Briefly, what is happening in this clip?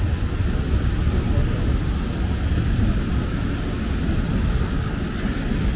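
Steady city street ambience: a continuous low traffic rumble with hiss, no single event standing out.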